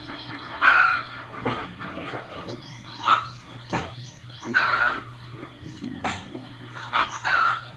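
Outdoor birds calling: a short call repeated about five times, every second or two, with fainter chirps between.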